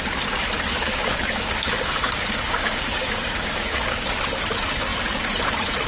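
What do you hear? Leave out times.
Water trickling and running steadily into a backyard pond.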